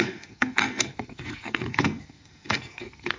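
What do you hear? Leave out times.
Clicks, knocks and scrapes of hard plastic from handling a Bosch cordless drill/driver and its FlexiClick chuck adapter in a plastic tool case. They come in clusters with short pauses between.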